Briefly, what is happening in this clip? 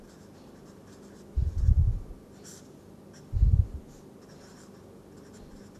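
Felt-tip marker writing on paper, faint scratchy strokes.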